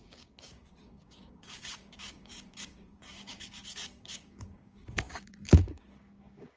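A 100/180-grit nail file rasping across a fingernail in short strokes, about three a second, buffing the nail surface. About five seconds in comes a louder thump, followed by a few light clicks as the file is set down.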